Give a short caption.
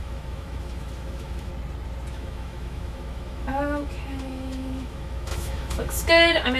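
Light paper handling, a sheet being laid and smoothed over iron-on on a heat press platen, over a steady low hum.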